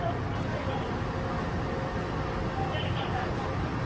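Steady low rumble and hum of a Taipei Metro C301 train standing at a station with its doors open, with a faint steady tone and a faint murmur of voices in the background.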